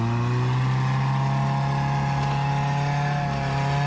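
Off-road 4x4's engine held at high revs, a steady loud drone, as the vehicle labours bogged in deep mud.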